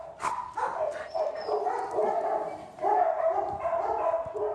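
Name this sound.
dog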